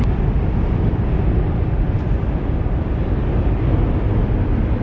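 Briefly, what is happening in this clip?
Steady road and engine noise heard inside a moving vehicle's cabin, a low rumble.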